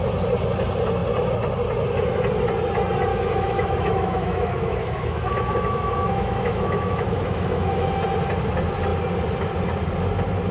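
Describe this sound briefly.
Case IH sugarcane harvester's diesel engine running steadily under load as it cuts and chops cane, with the engine of the tractor pulling the infielder wagon alongside; a loud continuous mechanical drone.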